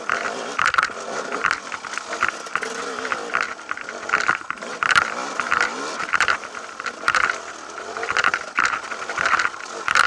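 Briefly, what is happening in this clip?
Husaberg TE 300 two-stroke enduro motorcycle ridden hard up a rocky trail, its engine revving up and down.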